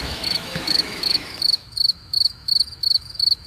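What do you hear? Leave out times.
Several songbirds singing in a busy chorus of chirps and short phrases over a low, steady background noise.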